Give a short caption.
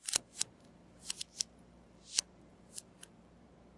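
Protective plastic film being peeled off the glossy plastic visor of an LED face mask: about eight short, sharp crackles and snaps, irregularly spaced.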